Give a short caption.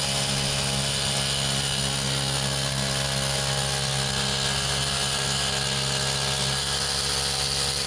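Hand-held pneumatic paint-chipping tool running steadily against painted steel bolt heads, knocking the paint off them.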